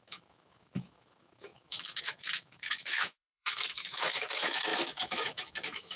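Foil wrapper of a baseball card pack being torn open and crinkled. A few faint ticks come first, then two stretches of sharp crackling starting about one and a half seconds in, with a short break between them.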